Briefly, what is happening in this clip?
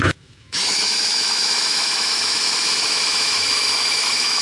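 Electric mixer beating chilled cream and cream cheese in a glass bowl until it doubles in volume.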